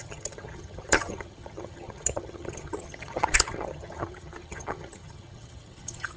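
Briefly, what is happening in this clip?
Close-miked eating: a person biting, tearing and chewing spicy braised beef feet (u-jok), with many sharp, irregular wet clicks and crunches.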